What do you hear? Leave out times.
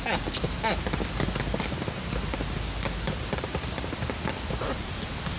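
Barred Rock and Australorp hens pecking feed from a tray: a dense, irregular patter of beak taps.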